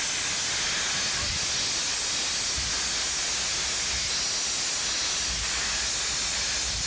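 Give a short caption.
Canadian Pacific 2816, an H1b Hudson steam locomotive, venting steam from its open cylinder cocks with a loud, steady hiss as it rolls slowly past.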